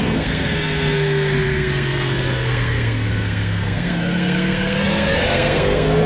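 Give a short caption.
Yamaha MT-10's crossplane inline-four engine on stock exhaust, ridden at speed.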